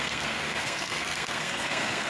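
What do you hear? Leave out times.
Lake water sloshing and trickling around a wet carp retainer sling as it is lowered into the margin to release a small common carp.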